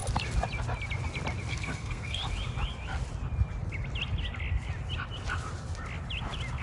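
Birds chirping, a scattered run of short, high chirps over faint low rumble.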